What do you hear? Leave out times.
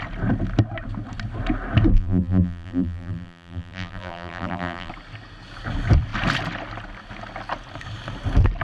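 Water sloshing and slapping against a surf ski's hull, heard through a camera mounted on its bow. Irregular splashes and knocks come as the paddler climbs aboard and starts paddling through the shallow surf, over a steady low rumble.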